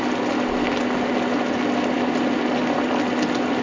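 Coconut milk and pork mixture simmering in a stainless steel pot beneath a layer of dried taro leaves, a steady bubbling noise with a few faint ticks. A constant low hum runs underneath.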